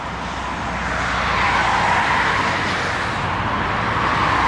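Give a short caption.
Road traffic.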